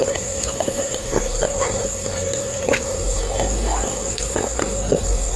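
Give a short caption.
Close-miked mouth sounds of eating a Milo ice cream bar.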